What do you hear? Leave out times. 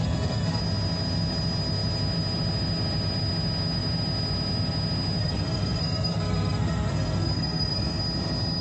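Aircraft engine drone heard from inside the cabin, steady and unbroken, with a constant thin high whine over it.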